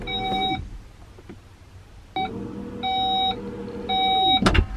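Skoda Karoq's electric tailgate working from its dashboard key: the tailgate motor hums while the warning beeper gives short beeps about once a second. The motor stops about a second in, starts again halfway through and winds down, followed by a sharp thump near the end.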